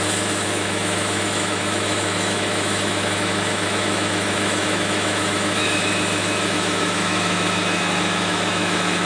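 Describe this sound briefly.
Wood-Mizer LT70 bandsaw sawmill running steadily, its band blade cutting through a log.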